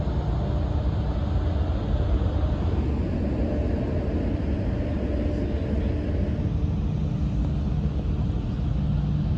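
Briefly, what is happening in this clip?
Steady low drone of the ferry Excellent's engines and ventilation, with a hum of several steady tones under it. The hiss above the drone shifts a few times.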